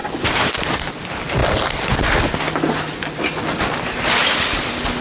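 A person getting up from an office desk chair and moving off, with chair, clothing and handbag handling noises and shuffling footsteps. There are a couple of dull thumps about one and a half and two seconds in.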